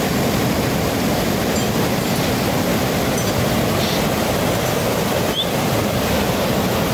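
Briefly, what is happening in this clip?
Fast mountain stream rushing steadily over rocks.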